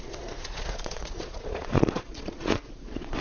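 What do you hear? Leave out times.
A person biting and chewing mouthfuls of shaved ice: a dense, continuous run of crisp crunches, with no let-up.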